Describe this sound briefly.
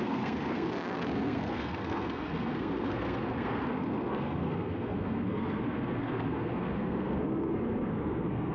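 Eurofighter Typhoon FGR4 flying with its twin Eurojet EJ200 turbofans in afterburner: loud, steady jet noise.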